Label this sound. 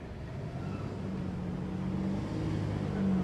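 car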